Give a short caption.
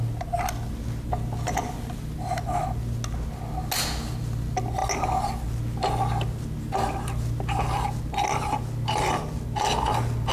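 Metal mandrel mount of a laser tracker being screwed by hand onto a threaded 3.5-inch metal ring: irregular metal-on-metal scrapes and light clicks as the threads turn and the handles knock.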